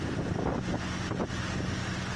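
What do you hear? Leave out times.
Steady rushing noise of a moving vehicle, with a low engine hum underneath and wind buffeting the microphone.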